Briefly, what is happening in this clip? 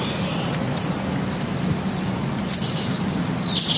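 Looped birdsong ambience.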